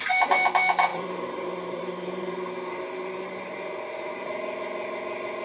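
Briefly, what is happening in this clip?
Model locomotive DCC sound decoder playing a Class 68 sound file through the model's EM2 speaker.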